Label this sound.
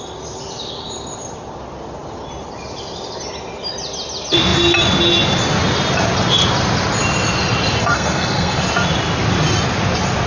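dry ingredients pouring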